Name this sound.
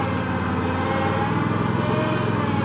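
lawn mower engine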